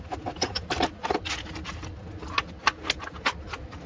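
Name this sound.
hand tools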